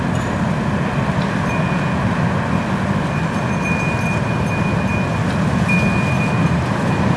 Pod Borinou, Nitra, Slovensko - December wind
Nitra, Slovakia, (6.12.2020, 22:30)
Recorded with AT4022s and MixPre6